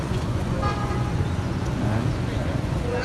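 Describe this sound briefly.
Steady rumble of street traffic.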